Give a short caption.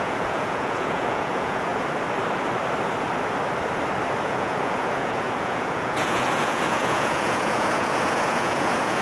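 Steady rush of a small waterfall pouring over rock into a pool.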